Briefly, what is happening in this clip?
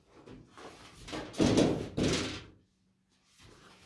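Handling noise on the plastic back cover of a large flat-screen TV.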